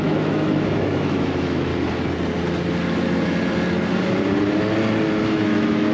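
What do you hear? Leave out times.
Snowmobile engine running under way.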